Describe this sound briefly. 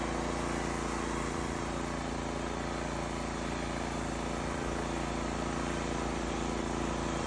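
Palo Verde Innovations tracked crop sprayer running steadily, its motor and blower holding a constant pitch as it moves along and sprays mist.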